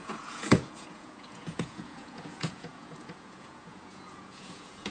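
Books being handled on a wooden table: a sharp knock about half a second in, the loudest sound, then a few lighter knocks and handling noise as books are set down and picked up.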